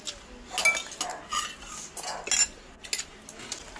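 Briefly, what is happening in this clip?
Metal spoons clinking and scraping against ceramic plates and bowls while eating, in a string of short, irregular clinks.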